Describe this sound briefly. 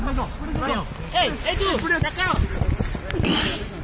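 Footballers' voices calling and shouting across a grass pitch, with a few sharp thuds of a football being kicked.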